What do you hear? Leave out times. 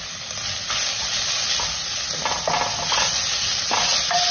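Herb paste sizzling in oil in a pot.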